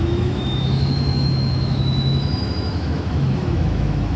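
City bus engine idling steadily while stopped with the doors open, with a faint high whine over it for a couple of seconds about a second in.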